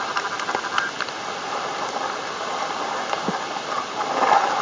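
Underwater ambience: a steady crackle of scattered sharp clicks, with a fast, even ticking that fades out about a second in and a louder rushing swell near the end.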